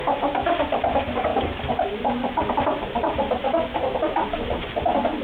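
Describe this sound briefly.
Ferrets dooking: rapid, irregular soft clucking chatter made while scuffling and play-fighting, with light scrabbling and patter mixed in.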